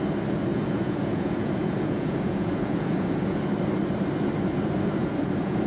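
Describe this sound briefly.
Steady cabin noise inside a Boeing 777-200ER taxiing, its engines running at low power: a constant low hum and rumble that does not change.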